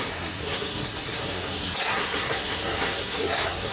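Factory machinery running steadily, with sharp metallic clanks at the start, about two seconds in, and again about a second and a half later.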